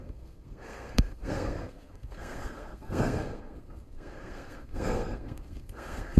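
A mountain biker breathing hard and fast right at the helmet microphone, more than a breath a second: out of breath and worn out after a roughly seven-minute downhill run. A single sharp click about a second in.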